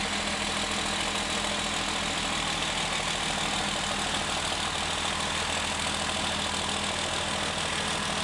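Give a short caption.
Diesel engines of a small four-wheel-drive Yanmar tractor and a Dodge Ram 3500 dually pickup running together under load as the tractor tows the stuck truck.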